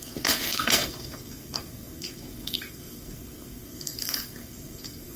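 Crunching and chewing of crispy fried chicken, with two sharp crunches close together about half a second in and fainter crackles after.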